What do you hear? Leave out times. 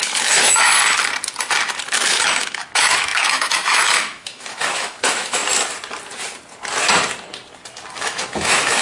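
Loose metal screws clinking and rattling against each other and the plastic tray as a hand shifts them around in the compartments of a PVC-pipe organizer. The rattling is irregular and goes on with only brief pauses.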